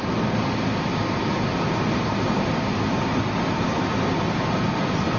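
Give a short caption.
Cessna single-engine light aircraft in level flight: a steady, loud drone of the piston engine, propeller and airflow, unchanging throughout.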